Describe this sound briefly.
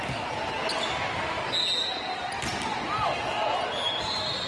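Echoing din of a big hall full of volleyball games: many voices talking and calling out at once, scattered sharp smacks of volleyballs being hit or bouncing, and a few short, high squeaks of sneakers on the sport-court floor.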